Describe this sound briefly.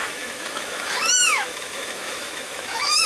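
Newborn kitten mewing.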